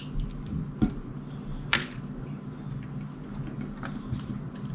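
Hands working raw chicken pieces around in a wet marinade in a ceramic bowl: scattered soft wet clicks and taps, a few seconds apart.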